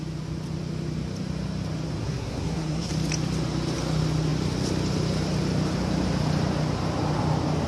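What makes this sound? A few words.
vehicle engine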